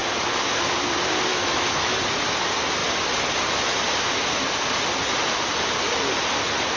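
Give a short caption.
Steady, even rush of water along the hull and wake of a moving lake cruise boat, with no letup.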